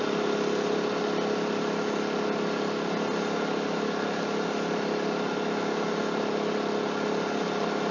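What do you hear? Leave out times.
Small gasoline portable generator engine running at a steady, unchanging speed under an electrical load of about 900 watts.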